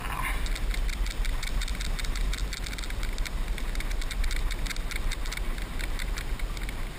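Fly reel's click drag ticking rapidly and unevenly as the spool turns while a hooked trout is played, starting about half a second in, over a low steady rumble.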